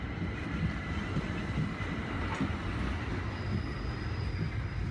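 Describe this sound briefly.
Passing trains at a station platform: bilevel commuter coaches roll by with a steady rumble of wheels on rail.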